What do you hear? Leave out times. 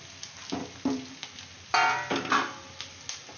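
Sliced onions sizzling in hot oil in an iron kadai, with a steady hiss and a metal spatula repeatedly scraping and clinking against the pan as they are stirred.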